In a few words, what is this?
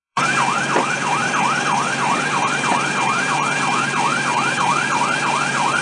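siren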